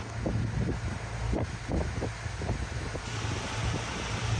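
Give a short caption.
Steady low drone of a boat's engine under way, with wind buffeting the microphone in short gusts.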